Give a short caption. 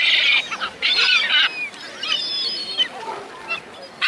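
A flock of gulls calling over food being thrown to them.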